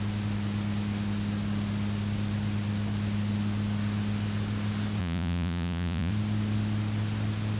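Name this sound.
motor hum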